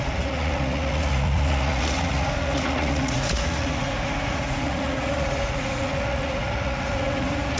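Excavator engine running under load as its ripper tooth tears stumps and roots out of the ground, with a low rumble that swells and eases and a steady high whine. A single sharp crack about three seconds in.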